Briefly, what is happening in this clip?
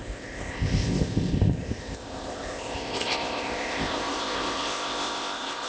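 Engine and propeller of a radio-controlled model T-28 Trojan flying past.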